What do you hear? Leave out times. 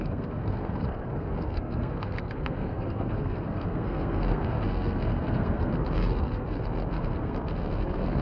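Wind rushing over the microphone of a camera riding on a moving bicycle, mixed with road rumble. It is a steady rush with a few faint ticks, growing a little louder as the ride goes on.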